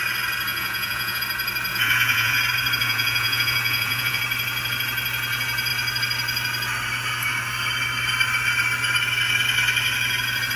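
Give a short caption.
HO-scale model diesel locomotive running with a train of freight cars: a steady motor whine that drifts slightly in pitch and loudness.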